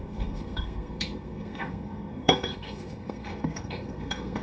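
Metal teaspoon clinking and scraping against a small glass bowl as dry seasoning is measured and stirred: a string of light, irregular clinks, the sharpest about two and a half seconds in.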